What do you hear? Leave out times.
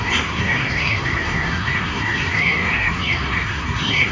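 Several songbirds singing at once: many overlapping chirps and short warbled phrases, with a higher, repeated call pattern above them, over a soft steady background hiss.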